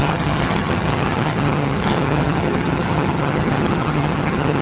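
Bus in motion, heard from inside: a steady low engine drone mixed with road noise, with a couple of faint clicks or rattles around two and three seconds in.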